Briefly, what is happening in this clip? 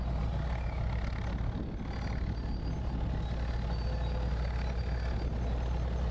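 Heavy Caterpillar diesel engines of a 630B scraper and D7E pusher dozer running steadily under load, a constant deep drone with a broad rushing noise over it, likely wind on the microphone.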